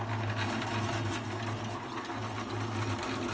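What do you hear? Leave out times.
Small electric concrete mixer running, its drum turning with a steady, slightly pulsing motor hum.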